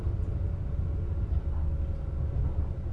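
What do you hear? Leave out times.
Class 648 (Alstom Coradia LINT 41) diesel multiple unit running along the line, heard from inside the driver's cab.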